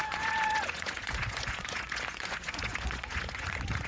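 Crowd of spectators applauding, many hands clapping steadily, with one long held call over the clapping in the first second.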